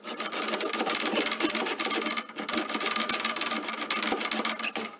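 Hand saw cutting through a Quick-Step Incizo threshold profile, rapid back-and-forth strokes with a brief pause about halfway, stopping about five seconds in.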